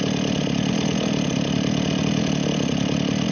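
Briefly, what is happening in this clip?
Two-stroke chainsaw engine idling while its carburettor's low idle-speed screw is turned up to stop it stalling after starting.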